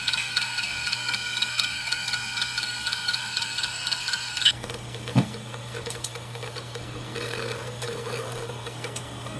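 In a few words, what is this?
hard drive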